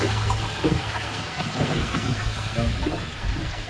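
Water sloshing and trickling around a boat's hull at sea, over a low steady hum.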